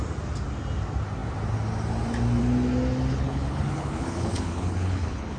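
Cars driving past on the street, one accelerating with a rising engine note about one and a half to three and a half seconds in, over a steady low traffic rumble.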